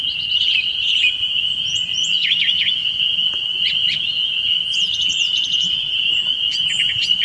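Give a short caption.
A frog chorus: many frogs calling together as one steady, high-pitched trilling drone.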